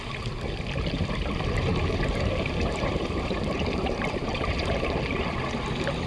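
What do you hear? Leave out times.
Underwater sound of a scuba diver breathing through a regulator.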